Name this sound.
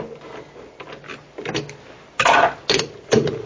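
metal handling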